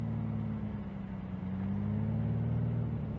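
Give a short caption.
Beechcraft T-34 Mentor's engine and propeller droning as the plane takes off again in touch-and-go practice.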